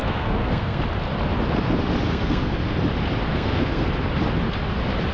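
Wind buffeting the microphone with a steady low rumble, over the continuous hiss of surf breaking along an open beach.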